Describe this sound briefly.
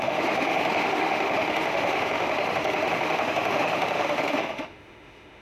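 Electric domestic sewing machine running at a fast, steady stitching rate as it sews a seam through fabric.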